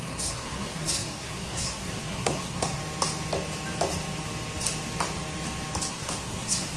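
A metal fork scraping and clinking against a stainless steel mixing bowl in short, irregular strokes, about two a second, as a soft potato and tuna mash is worked together. A steady hum runs underneath.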